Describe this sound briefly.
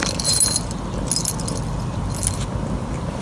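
A cat eating a mouse it has caught.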